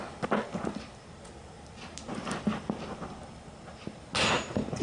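Metal snips cutting a thin metal rod to length for a motor shaft: a sharp click about half a second in, a few light ticks, then one loud snap about four seconds in.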